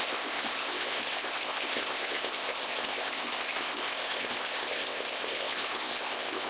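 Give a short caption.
Steady rushing of running water, like a stream, with no change in level.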